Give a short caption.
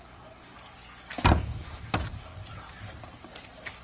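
Scattered knocks, thuds and clicks of raw beef pieces being handled and set down on a wooden cutting board.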